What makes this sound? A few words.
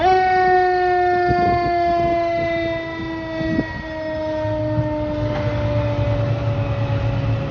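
siren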